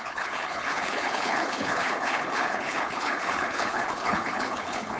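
Audience applauding: dense, steady clapping that starts sharply and fades out near the end.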